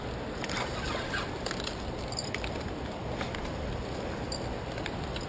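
Steady rush of fast-flowing river water, with a few sharp clicks and taps from a spinning rod and reel being handled, a cluster of them about half a second in and single ones scattered after.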